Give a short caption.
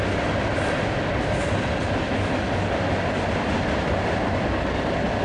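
Freight cars of a long freight train, tank cars among them, rolling past: a steady, even noise of steel wheels on the rails.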